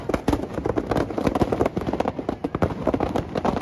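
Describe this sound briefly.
Firecrackers packed in a burning Ravana effigy going off in a rapid, continuous crackle of many small bangs.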